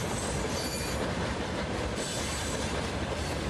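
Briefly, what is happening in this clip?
Freight train of open gondola wagons rolling past at close range, loud and steady, with short high wheel squeals a few times.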